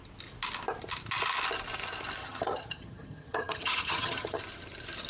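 Dry cat kibble poured from a scoop into ceramic bowls, the pellets rattling and clinking against the bowls in two pours, with a few sharp clicks between.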